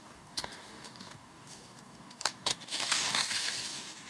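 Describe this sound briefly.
Paper dyno sheets in clear plastic sheet protectors being handled and turned over. A few sharp crinkles.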